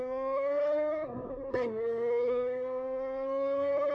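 High-revving car engine accelerating, its pitch climbing steadily, with a quick gear change not quite two seconds in where the pitch drops sharply before climbing again.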